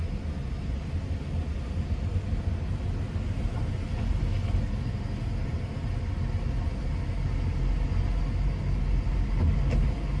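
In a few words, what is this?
car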